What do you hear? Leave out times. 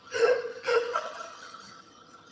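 People laughing in short bursts, in two bouts.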